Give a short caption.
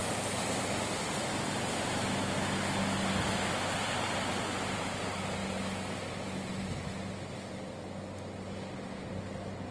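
Engines of a 33-foot Catalina flybridge cruiser running at speed, a steady low drone with the rush of spray and wake off the hull.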